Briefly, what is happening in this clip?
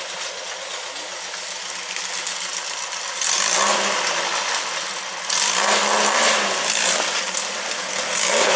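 Volkswagen engine of a rail buggy running under load on a climb, revving up in about five loud bursts between steadier running.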